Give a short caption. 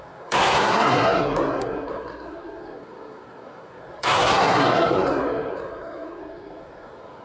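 Colt Combat Commander 1911 pistol fired slowly and deliberately in an indoor range.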